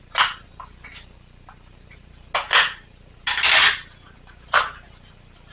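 Items and packaging being handled on a counter: a few short knocks and clacks, with a brief rustle about three and a half seconds in, and quiet between them.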